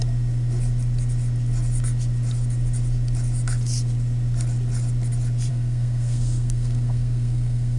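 Pen writing on paper: faint scratchy handwriting strokes, over a steady low hum.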